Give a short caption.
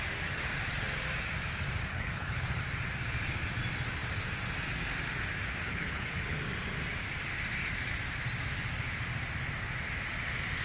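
Road traffic noise from a congested road: a steady low rumble of vehicles under a constant hiss.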